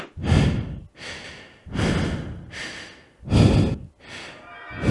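A person breathing heavily, with about six loud breaths roughly a second apart.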